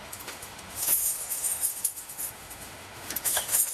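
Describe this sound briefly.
Keys jangling and turning in a door lock, in two bouts of metallic clatter.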